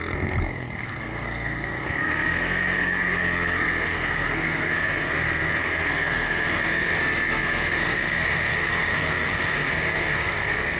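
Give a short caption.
Quad ATV engine running while riding on pavement.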